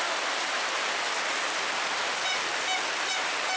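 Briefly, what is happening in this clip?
Steady rain falling on tarpaulin stall canopies and wet paving: a dense, even hiss.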